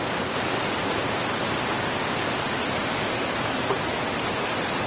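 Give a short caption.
Muddy floodwater pouring over a small dam's overflow wall and rushing down a rocky channel, a steady loud rush of water: the lagoon is full and overflowing after heavy rain.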